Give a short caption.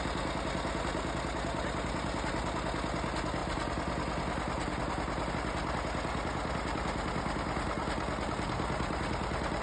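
John Deere B two-cylinder engine running steadily under load, turning a cold John Deere 730 two-cylinder diesel over through a flat belt.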